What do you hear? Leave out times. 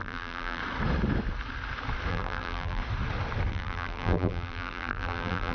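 Mountain bike riding fast down a dirt trail: steady wind noise on the microphone over the sound of tyres on dirt, with irregular low thumps as the bike goes over bumps.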